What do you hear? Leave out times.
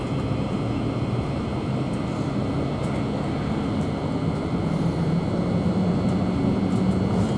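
Steady running noise inside a Thameslink Class 700 electric multiple unit in motion: a continuous low rumble of wheels and running gear on the rails.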